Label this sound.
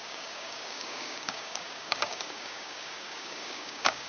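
laptop keyboard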